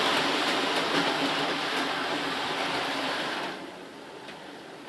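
00 gauge model train running on the layout, its motor and wheels making a steady whirr and rattle with faint clicks. About three and a half seconds in it turns much quieter as it is throttled down toward a crawl.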